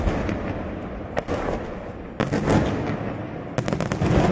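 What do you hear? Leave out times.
Daytime fireworks display: shells bursting with sharp bangs, each fading away in a long echoing rumble.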